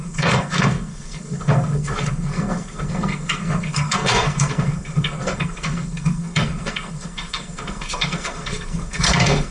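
Small metal clicks and taps from tightening a small bolt and nut through a bracket bar on a sheet-metal swamp cooler vent, with louder knocks about 4 s in and again near the end, over a low steady hum.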